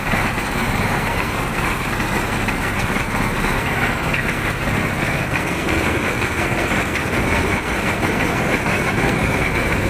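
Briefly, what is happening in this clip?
Motorised sugarcane juice crusher running steadily while canes are fed through its rollers.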